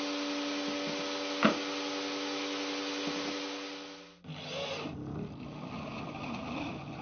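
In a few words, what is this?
router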